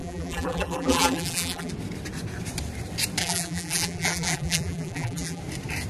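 Styrofoam block squeaking and scratching against the rim and walls of a thin plastic cup as it is pushed down into petrol to dissolve. It comes as a run of short rubbing squeaks, loudest about a second in, with many quicker ones in the second half.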